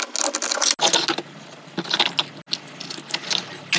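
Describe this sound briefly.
Irregular small clicks, taps and rustles of hands handling lithium-ion cells, tape and a screwdriver while fitting the cells into a powerbank's screw-terminal strips.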